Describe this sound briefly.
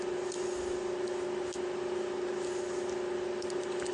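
A steady, single-pitched background hum, with a few faint clicks from hand tools being handled.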